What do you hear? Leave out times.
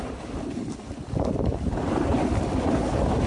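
Wind buffeting a phone microphone.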